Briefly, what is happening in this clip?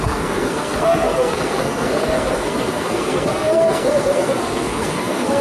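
Steady rush of water from garden fountains and pools.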